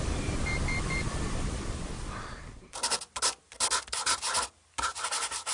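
A steady rushing noise with three short beeps about half a second in fades away, and a run of irregular scratching and rubbing sounds follows, stopping abruptly near the end.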